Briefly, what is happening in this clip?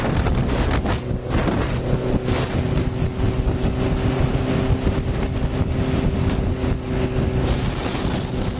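Honda CB900F's air-cooled inline-four engine running while the motorcycle is ridden, with heavy wind buffeting on the microphone.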